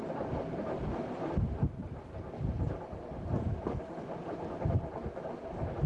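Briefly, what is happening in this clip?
Budapest HÉV suburban electric train running, heard from on board: wheels clattering over rail joints and points, with a steady whine beneath.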